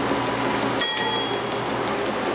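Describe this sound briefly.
Turning tool cutting a spinning wooden handle blank on a wood lathe: a loud, steady hiss of shavings coming off.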